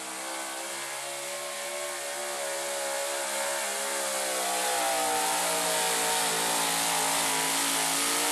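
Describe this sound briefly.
Super stock 4x4 pull truck's racing engine at full throttle, dragging a weight-transfer sled down a dirt pulling track.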